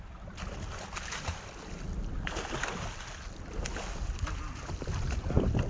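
Wind rumbling on the microphone, with several short bursts of splashing as a hooked bluefish thrashes at the surface beside the boat.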